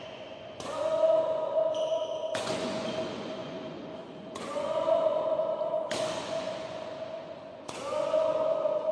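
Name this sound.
badminton racket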